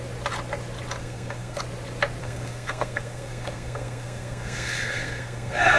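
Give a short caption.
Scattered small clicks and taps of hands handling wires and small parts on the metal chassis of a 1928 RCA Victor Model 28V radio, over a steady low hum.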